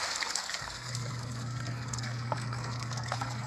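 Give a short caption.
Twin-tub washing machine's wash tub churning water: the pulsator's motor hums under steady sloshing.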